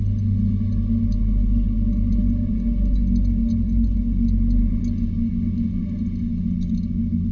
from/behind window, Mladinska, Maribor, Slovenia - glass bowl, frozen rain